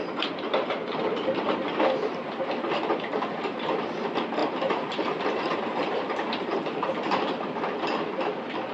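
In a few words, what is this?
rain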